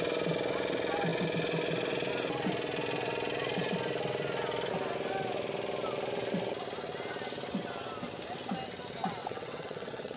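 Small long-tail boat motor running steadily at an even speed, its note shifting slightly a few times, with a crowd's voices around it.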